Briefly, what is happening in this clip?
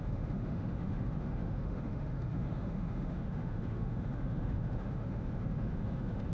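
Steady low rumble of road and engine noise inside a car's cabin while driving at an even speed, picked up by a dash-mounted phone's microphone.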